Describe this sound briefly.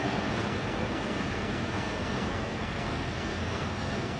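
A train rolling past close by.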